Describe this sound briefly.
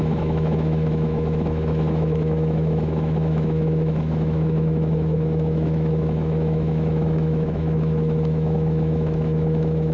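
Outboard motor of a flats skiff running at a steady cruising speed, a constant hum with a rush of wind and water over it.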